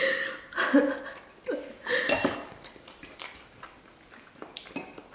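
Metal forks clinking and scraping against ceramic bowls while pasta is eaten, along with mouth sounds of eating. The louder sounds come in the first two and a half seconds, followed by scattered light clicks.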